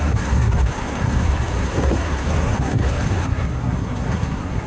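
Low steady rumble of an idling car engine, with a few soft thumps.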